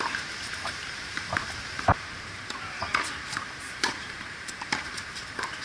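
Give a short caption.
A tennis rally on a hard court: sharp pops of the ball struck by rackets and bouncing, coming at uneven intervals.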